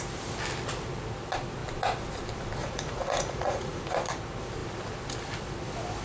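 Small Phillips screwdriver working the battery screws in an opened laptop's chassis: about eight light, irregular clicks and taps of the tool against the screws and metal frame.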